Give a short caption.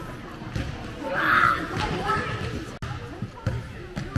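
A basketball bouncing repeatedly on a gym's hardwood floor as children dribble and run up the court, with scattered voices of players and spectators echoing in the hall.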